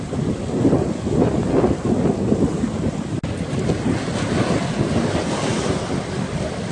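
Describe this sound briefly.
Wind buffeting the microphone in uneven gusts, over small lake waves washing against a rock breakwater.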